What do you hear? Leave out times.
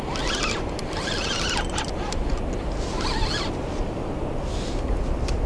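Fishing reel being cranked in several short bursts while a hooked fish is pulled up, over a steady low rumble of wind and water.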